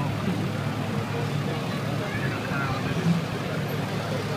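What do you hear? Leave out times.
Pickup trucks' engines running steadily at a drag strip starting line, a low even rumble with no revving, under the faint chatter of spectators.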